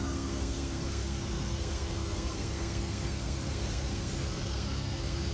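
Inboard wake-surf boat engine running steadily under the rush of the churning wake water.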